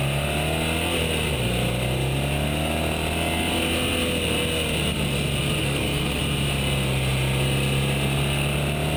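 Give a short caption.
BMW R1200GS boxer-twin engine under way, its pitch rising as the throttle opens and falling as it closes, over and over through the bends, over a steady hiss.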